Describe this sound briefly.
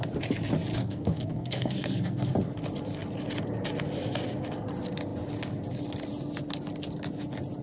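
Photocards slid in and out of clear plastic binder sleeve pockets: soft, irregular crinkling and scraping of the plastic, with small clicks as cards catch on the pocket edges.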